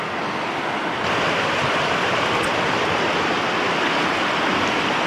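Fast mountain stream rushing over rocks, a steady noise of running water that gets louder about a second in.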